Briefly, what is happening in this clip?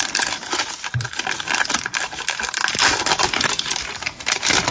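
Foil wrapper of a 1991 Upper Deck football card pack being torn open and crinkled by hand: irregular crackling and tearing, with a few louder moments along the way.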